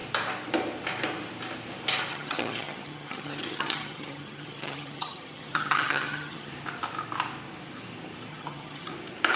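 Slate pencil being bitten and chewed close to the microphone: irregular, crisp crunches and clicks, with one of the sharpest just before the end.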